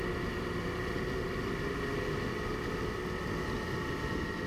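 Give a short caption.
Motorcycle engine running steadily at road speed with heavy wind rush on the microphone, among a group of other motorcycles.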